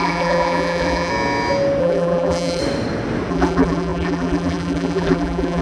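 A platform departure bell rings and stops about one and a half seconds in, overlapped by a lower two-note chime; then a short hiss and a thud near three and a half seconds in as the N700A Shinkansen's doors slide shut, over the steady hum of the standing train.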